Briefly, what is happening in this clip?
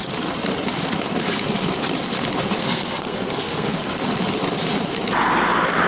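Footsteps on an asphalt road while walking uphill.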